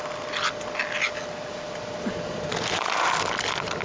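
A few sharp clicks, then a dense crinkling crunch about three seconds in, over a faint steady hum.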